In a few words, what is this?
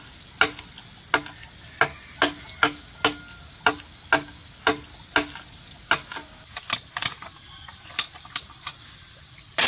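knocking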